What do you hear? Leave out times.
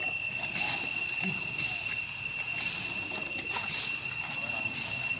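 Insects droning steadily in an even, high-pitched whine that never breaks, with a few faint ticks and rustles over it.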